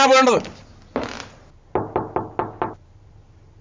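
Knuckles knocking on a door: one knock about a second in, then a quick run of five knocks. A voice calls out briefly at the very start.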